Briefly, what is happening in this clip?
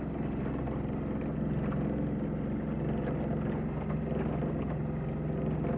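A small boat's outboard motor running steadily.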